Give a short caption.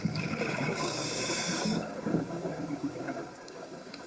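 A scuba diver breathing through a regulator underwater: two breaths, each a hiss of air with a low bubbling rumble.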